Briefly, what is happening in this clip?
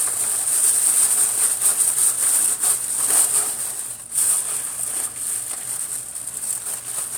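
Clear plastic bags full of empty plastic lip gloss tubes being handled and shaken, the bags crinkling and the tubes clattering against each other inside.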